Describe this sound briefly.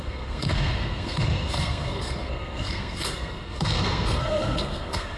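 Foot stamps and strikes of a wushu routine on a wooden court floor: about five sharp thuds at uneven intervals.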